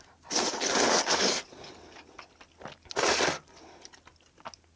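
Close-miked eating sounds, crackly and noisy: one loud burst about a second long starting about half a second in, a shorter one a little past the middle, and faint small clicks between them.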